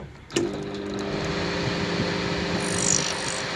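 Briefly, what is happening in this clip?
Opened-up Gorenje microwave oven switched on.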